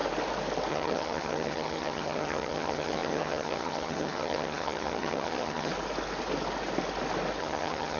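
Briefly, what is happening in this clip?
Water running and swirling in a whirlpool, a steady rushing that goes on without a break.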